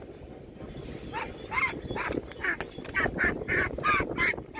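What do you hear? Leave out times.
White domestic duck calling in distress with a long series of short, loud honking quacks while an eagle grips it.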